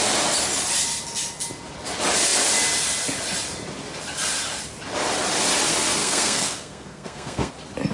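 Hands rustling fabric and a thin strip of Bondaweb fusible web as it is laid along a fabric edge and the fabric is folded over and smoothed down. The rustle comes in three soft swishing spells, with a couple of small ticks near the end.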